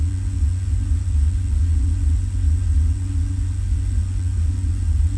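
A loud, steady low hum that does not change, with a few fainter steady tones above it.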